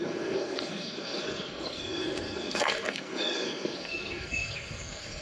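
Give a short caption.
Shallow creek water sloshing and splashing around a wading angler, with a few sharp knocks.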